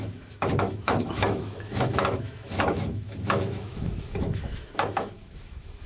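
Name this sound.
trailer hitch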